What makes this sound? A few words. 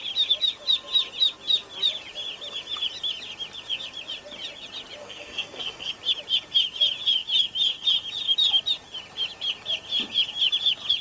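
duckling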